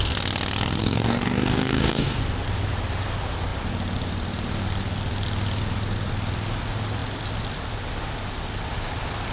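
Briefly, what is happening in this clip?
Road traffic.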